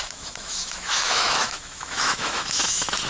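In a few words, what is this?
footsteps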